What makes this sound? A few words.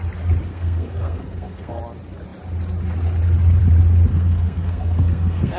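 wind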